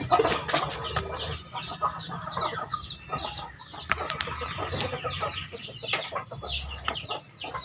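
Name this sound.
chicken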